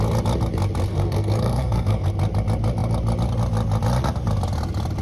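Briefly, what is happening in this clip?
Several 1950s racing sports car engines running loudly at low speed as the cars creep past in a queue.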